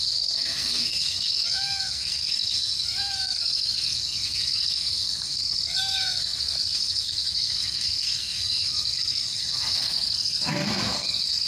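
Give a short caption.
Night insect chorus: crickets chirping in a steady, evenly pulsing trill, the loudest sound throughout.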